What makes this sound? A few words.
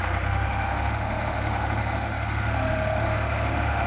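tractor engine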